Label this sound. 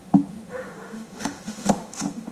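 knife chopping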